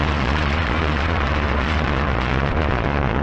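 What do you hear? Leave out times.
Wind rushing over the microphone of a moving motorcycle, with the bike's engine running as a steady low drone underneath.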